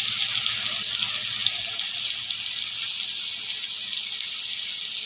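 Chopped onion sizzling as it fries in hot oil with browned cumin seeds in a kadhai: a steady hiss that eases a little after about two seconds.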